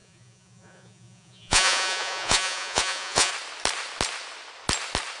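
A .22 LR Ruger Mark IV 22/45 pistol with a Volquartsen compensator fired nine times in quick succession, about two shots a second, starting about one and a half seconds in. Each shot is a sharp crack with a short echoing tail.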